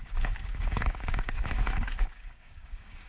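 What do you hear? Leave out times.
Mountain bike descending a dirt trail, heard from the rider's own camera: wind rumbling over the microphone, with tyres crunching on dirt and the bike clattering and rattling over bumps.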